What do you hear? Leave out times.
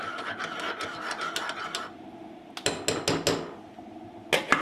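Kitchen handling sounds at a stainless-steel sink with a mug and a small bottle.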